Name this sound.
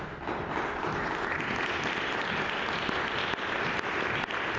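applause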